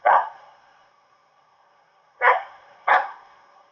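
Finnish Spitz barking three times, one bark then two close together about two seconds later, at a squirrel it has treed: the breed's bark-pointing at game up a tree.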